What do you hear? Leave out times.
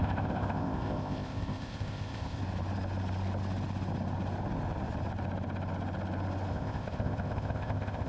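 Sikorsky S-58T turbine helicopter hovering overhead with a slung load, its rotor and engines running at a steady, loud, unchanging level.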